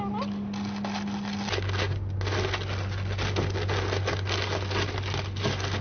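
Tissue paper rustling and crinkling as hands pull it open inside a shoe box, starting about one and a half seconds in and going on in quick irregular crackles.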